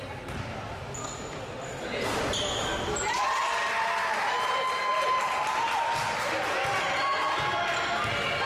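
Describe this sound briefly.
Basketball bouncing on a hardwood gym floor during play, with many voices of players and spectators echoing in the hall.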